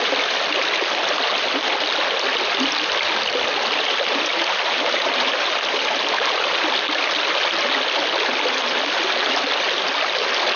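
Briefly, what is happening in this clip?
Running water rushing steadily, like a stream.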